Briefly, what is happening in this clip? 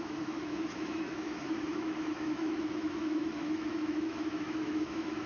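MBTA Red Line subway train running: a steady rumble with a constant hum.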